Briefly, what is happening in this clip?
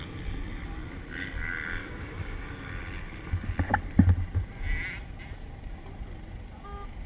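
Wind rumble and irregular knocks on a helmet-mounted camera.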